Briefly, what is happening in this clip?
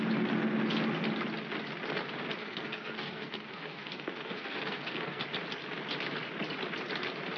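Steady rain falling, a dense hiss with many sharp drop spatters throughout.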